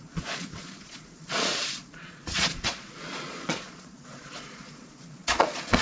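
Soft, scattered rustling and scuffing of a person moving about, with a louder brushing sound about one and a half seconds in and a couple more near the end.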